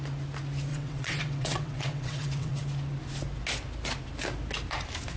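Tarot cards being shuffled and handled: a scattering of light, irregular snaps and taps.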